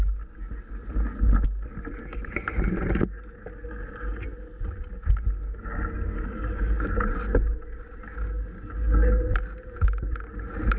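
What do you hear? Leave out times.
Mountain bike ridden through tall grass: a heavy wind rumble on the camera microphone, grass swishing against the bike and camera, and many small rattles and knocks from the bike on the rough track.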